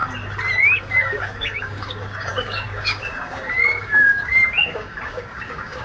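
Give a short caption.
Juvenile male white-rumped shama (murai trotol) giving a long string of short, quick chirps and twitters, mostly rising in pitch: the young bird's practice chattering (ngriwik) as it learns to sing.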